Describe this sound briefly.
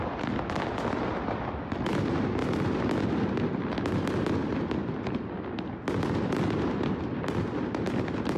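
Fireworks display: a dense, unbroken run of rapid bangs and crackling bursts from aerial shells.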